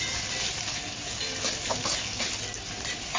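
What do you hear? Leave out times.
Rice and egg sizzling in a wok while a slotted metal spatula stir-fries them. The spatula clacks and scrapes sharply against the wok a few times.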